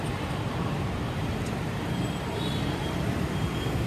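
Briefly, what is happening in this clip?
Steady street traffic noise: an even, low rumble of passing vehicles.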